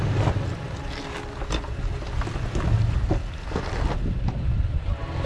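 A Toyota truck's engine running at low speed as it crawls a rocky trail, a steady low rumble with scattered sharp clicks and crunches from rocks under the tyres.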